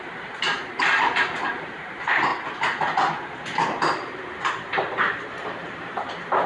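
Combi blind headrail knocking and clicking against its wall brackets as it is pushed up and snapped into place: a dozen or so irregular sharp clacks, the loudest about half a second in.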